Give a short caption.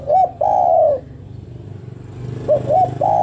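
Spotted dove cooing.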